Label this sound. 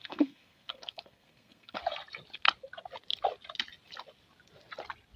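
cast net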